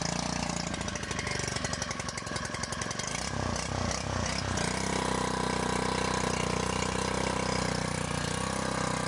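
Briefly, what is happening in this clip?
Harbor Freight Predator 79cc single-cylinder four-stroke engine on a repowered MTD wheel edger, pull-started on the choke.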